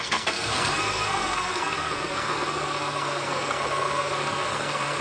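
Honda CR-V engine idling, with a steady whine from the air-conditioning compressor's loose pulley bearing. The bearing is worn and makes this noise whenever the engine runs. It starts about a third of half a second in.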